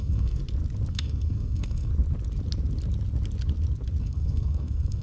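Fire burning in a fireplace: a steady low rumble of flames with scattered crackles and pops, one sharper pop near the end.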